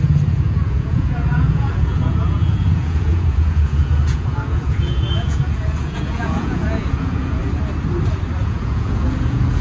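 Street ambience: a steady low rumble of vehicle traffic, with indistinct voices in the background.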